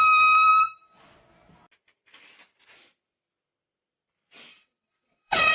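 An air horn blasts once for about a second, a single loud blaring tone, to wake a sleeping little brother as a prank. Near the end a loud, high-pitched wavering cry begins.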